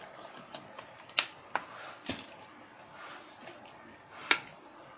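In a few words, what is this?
spatula on pot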